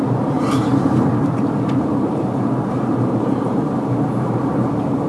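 Steady low rumble of a car cabin on the move: engine and road noise heard from inside the car.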